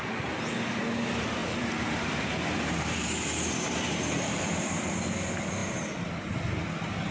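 Steady road traffic: passing vehicles' engines and tyres running on, with a faint high whine from about three to six seconds in.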